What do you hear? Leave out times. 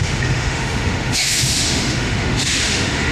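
Suburban electric multiple unit (EMU) train rolling into the platform with a steady low rumble, its air brakes letting out two sharp hisses.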